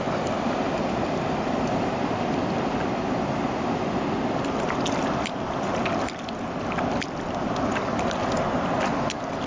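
Steady rush of a fast-flowing river against a rocky bank. From about halfway, a handful of short, sharp splashes from hands being rinsed in the shallow water.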